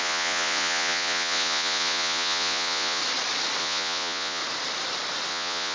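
Steady rush of water running over rocks, an even hiss with no breaks.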